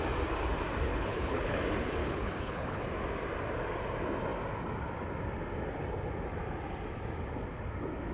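Jet airliner engine noise: a steady roar that eases slowly, from an airliner climbing away just after takeoff, with a taxiing Airbus A380 on the ground.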